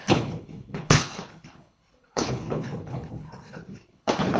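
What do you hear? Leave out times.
A small mini basketball being bounced and shot at an over-the-door hoop: a string of uneven knocks and thuds, about nine in all.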